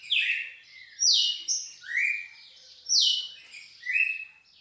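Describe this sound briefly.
Red-cowled cardinal (galo-de-campina) singing continuously.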